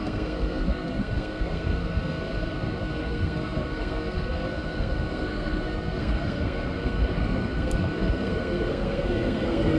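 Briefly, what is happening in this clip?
Hot air rework station nozzle blowing a steady hiss of hot air with a faint steady whine, heating the solder on a phone's USB-C charging port to seat it on its board.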